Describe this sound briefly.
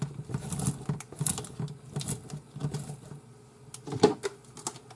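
Plastic packaging crinkling and rustling in long stretches.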